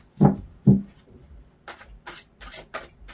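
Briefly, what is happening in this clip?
A deck of tarot cards shuffled by hand, cards slipping and slapping against each other in short clicks.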